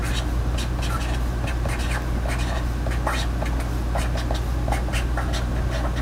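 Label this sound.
pen writing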